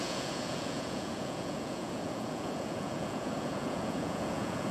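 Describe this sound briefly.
Ocean surf breaking and washing up the beach.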